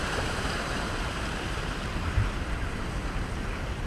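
Sea surf washing and foaming over the rock ledge below, a steady rushing wash with a soft low thump near the middle.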